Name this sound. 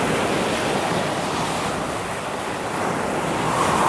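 ocean waves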